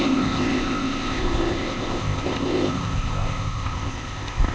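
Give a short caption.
2016 Suzuki RM-Z250 single-cylinder four-stroke dirt bike engine, heard from on the bike as it is ridden along a trail.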